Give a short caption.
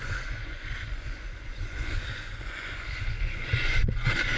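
Snow-sport edges scraping and hissing over packed, groomed snow in swelling waves as the rider turns, with wind buffeting the camera microphone.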